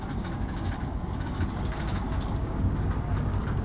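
Diesel locomotive engine running with a steady low rumble as the locomotive moves past.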